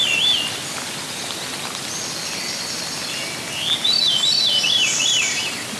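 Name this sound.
veery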